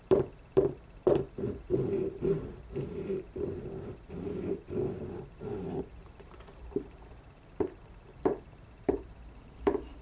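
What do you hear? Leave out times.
Black suede heeled ankle boots tapped and scratched close to a microphone.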